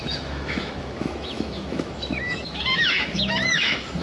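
Large parrots calling as they fly over: a run of arching calls that starts about halfway through and grows louder toward the end.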